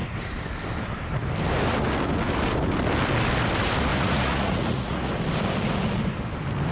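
Wind rushing over the microphone of a skier moving downhill, mixed with the hiss of skis running on snow, surging and easing every second or two.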